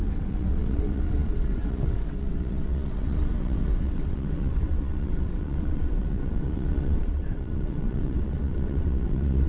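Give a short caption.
Steady rumble of a Boeing 737-800 jet airliner heard from inside the cabin.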